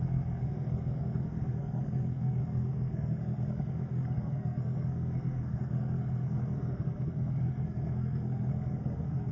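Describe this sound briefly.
Formula Silverstone single-seater's 1.6-litre Ford Duratec four-cylinder engine idling steadily at a standstill, heard close up from a camera mounted on the car.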